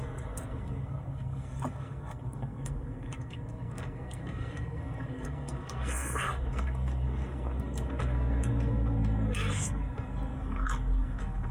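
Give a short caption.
Close mouth sounds of someone eating a cherry-dipped soft-serve cone: licking, biting into the hard cherry coating and chewing, with scattered small clicks and crunches.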